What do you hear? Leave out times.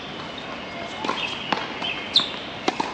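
Tennis balls being hit and bouncing during play: a string of sharp racket strikes and court bounces at uneven intervals.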